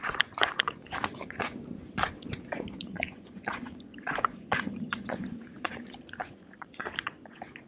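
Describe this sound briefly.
A GoPro slung on a backpack, rubbing and knocking against the pack with each step, mixed with crunching footsteps on a dry dirt trail: a fast, irregular run of crackly clicks and scrapes.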